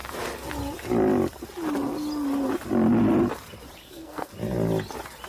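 A large animal calling repeatedly: short, deep calls, the loudest two about two seconds apart, with softer calls between.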